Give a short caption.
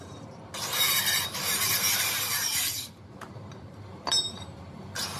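Angle grinder grinding the edge of a steel gearbox flange in repeated passes.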